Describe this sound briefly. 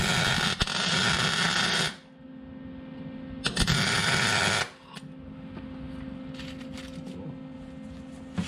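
Wire-feed (MIG) welder welding steel: two short runs of crackling, hissing arc.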